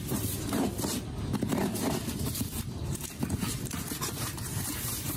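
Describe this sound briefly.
A knife slitting the packing tape on a cardboard box, with irregular scrapes and knocks as the box is handled and turned over. A steady low rumble runs underneath.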